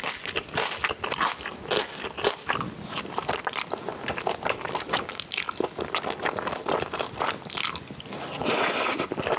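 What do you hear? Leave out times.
Close-miked eating of spicy jajangmyeon made with barley and Chinese glass noodles: dense wet chewing and biting throughout.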